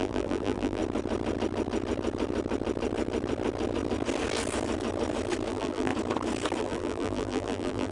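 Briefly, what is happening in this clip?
A sailboat's engine running steadily with a fast, even chugging.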